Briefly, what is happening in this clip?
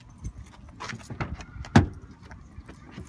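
Car keys jangling and clicking as they are handled at the ignition of a Nissan 350Z, with scattered light knocks.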